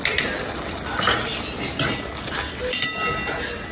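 A metal spoon stirring chopped bell peppers into thick curry paste in an aluminium pan, knocking and scraping against the pan about five times. The loudest knock comes about three seconds in and rings briefly.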